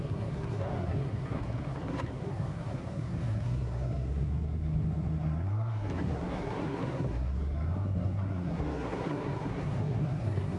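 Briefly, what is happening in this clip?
Jeep Grand Cherokee WJ's engine under load, crawling up a steep sandy slope, its low note rising and falling again and again as the throttle is worked.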